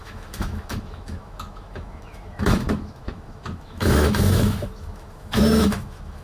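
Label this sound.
cordless drill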